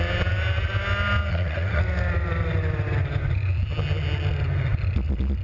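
Two-stroke racing kart engine heard onboard, its revs climbing for about a second and a half and then falling away, over a loud steady low rumble.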